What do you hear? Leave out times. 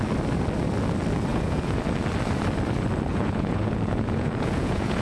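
DJI Phantom 1 quadcopter's four electric motors and propellers buzzing steadily in flight, picked up close from the camera riding on the drone itself. The sound is a loud, even hum over a dense rushing noise, with no breaks.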